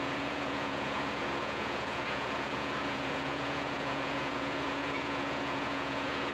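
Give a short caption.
Small rice-milling machine running steadily while milling rice: a constant mechanical drone with a steady hum that does not change pitch.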